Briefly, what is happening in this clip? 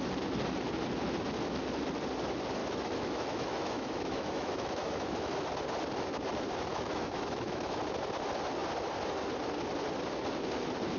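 Onboard sound of a Kawasaki ZX-10RR inline-four superbike at speed on track: a steady rush of wind over the microphone, with the engine note faintly rising and falling underneath as the rider works through the revs.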